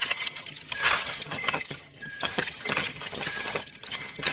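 Handling noise close to a phone's microphone: rustling, rubbing and sharp clicks as items are moved about during a car search, with a few short high beeps.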